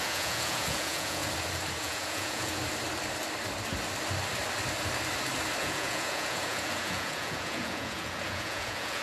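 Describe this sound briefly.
Lionel model trains running around the layout track: a steady whir of the motors with the rumble and clatter of wheels on the rails.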